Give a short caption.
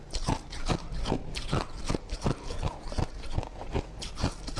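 Crushed ice being chewed close to the microphone: rapid, irregular crunching and cracking.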